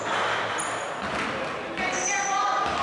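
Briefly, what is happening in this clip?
Dodgeball game in a large gym hall: balls thrown and bouncing on the wooden floor, with players' voices calling out indistinctly, all echoing in the hall.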